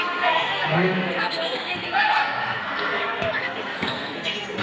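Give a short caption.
A basketball bouncing on the court floor during play, among the shouts and chatter of players and spectators, echoing in a large roofed court.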